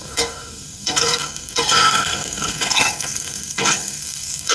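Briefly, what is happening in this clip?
A steel spatula scrapes and knocks against a cast-iron tawa in irregular strokes as roasted sardines are lifted out, with hot oil sizzling under the fish.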